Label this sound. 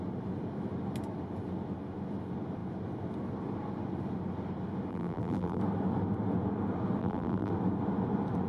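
car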